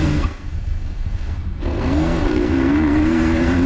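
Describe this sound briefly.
KTM 450 four-stroke single-cylinder motocross engine revving up and down as the bike is ridden hard around a dirt track, heard close from an onboard camera. The throttle is opened and shut over and over.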